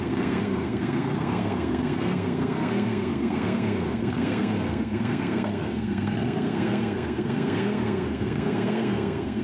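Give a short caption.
Ducati-based 860cc bevel-drive twin engine of a 1978 NCR TT-1 race bike, running on its stand and being revved over and over, the pitch rising and falling with each throttle blip.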